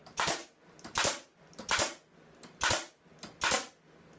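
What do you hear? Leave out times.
Pneumatic trim nail gun firing into the wooden top bars of beehive frames held in an assembly jig.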